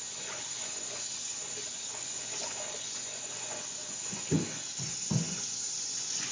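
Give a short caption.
Kitchen sink tap running steadily, water splashing into the sink.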